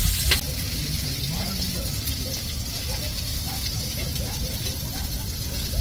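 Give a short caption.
Sausages sizzling in a round wok-like pan on a portable camping gas stove.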